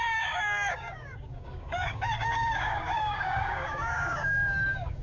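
Gamefowl roosters crowing: one crow right at the start and a longer one from about one and a half seconds in, over a steady low rumble.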